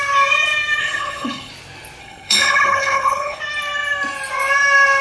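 An animal's long, drawn-out calls, three in a row, each held at a fairly even high pitch for one to two seconds, with a short quiet gap after the first.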